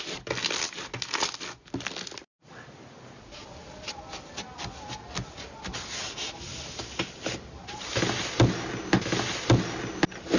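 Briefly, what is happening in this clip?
Hands kneading, pressing and stretching thick slime: a rapid, irregular run of crackling pops as air pockets in the slime burst.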